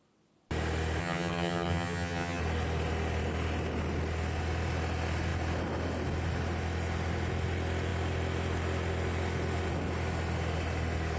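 Loud, steady running of a vehicle engine with a strong low hum under heavy noise. It cuts in suddenly about half a second in and stops abruptly just before the end.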